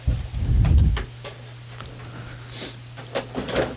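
Clear plastic clamshell packaging being handled as a handheld recorder is lifted out of its tray: a soft rustle of about a second near the start, then a few small plastic clicks and knocks.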